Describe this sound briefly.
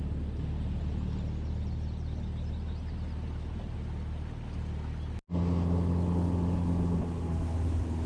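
Boat motor running steadily under way, a loud low drone with wind noise on the microphone.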